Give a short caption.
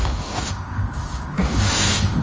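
Craft knife blade scraping and cutting into molded kinetic sand, giving soft gritty crumbling strokes. Several separate strokes.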